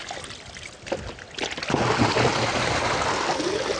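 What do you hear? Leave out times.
Water sloshing and splashing as whole raw chickens are washed by hand in a large aluminium pot, in long bursts that swell and fade.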